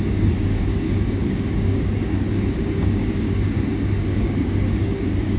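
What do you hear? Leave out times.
Steady cabin noise of a jet airliner taxiing: a constant low engine hum at taxi power with a rumble underneath, unchanging in level.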